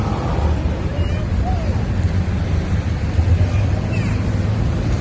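Road traffic: cars passing on a city road, a steady low rumble, with a few short bird chirps on top, one about four seconds in.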